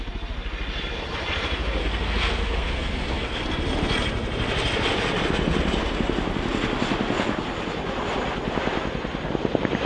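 RAF CH-47 Chinook tandem-rotor helicopter flying low, its two rotors giving a fast, steady blade beat over the whine of its twin turboshaft engines. The beat grows stronger near the end.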